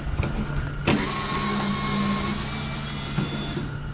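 Small cordless electric screwdriver running for about three seconds, backing out a screw from a car's plastic underbody panel. It starts with a click about a second in.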